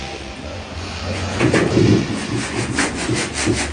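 Granite sand being sieved through a wooden-framed screen, rubbed and shaken back and forth on a concrete floor to break up lumps. It is a quick, rhythmic scraping and rubbing that builds from about one and a half seconds in.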